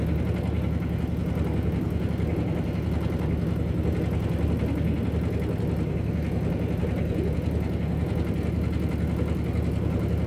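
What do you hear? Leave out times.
Passenger river launch's engine running with a steady low drone, heard from on board, with a constant rushing noise over it.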